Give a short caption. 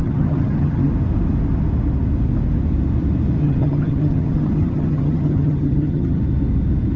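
Boeing 757-300 cabin noise heard beside the wing during takeoff and the first climb: the engines run at high power as a loud, steady low rumble, with faint wavering tones above it.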